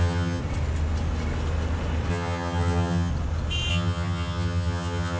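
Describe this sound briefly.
Scania R420 truck's diesel engine running as it draws near, passes and pulls away, with its horn sounding.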